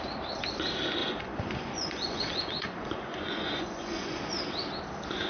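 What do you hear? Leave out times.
Birds singing: groups of short falling high chirps and a few held whistled notes.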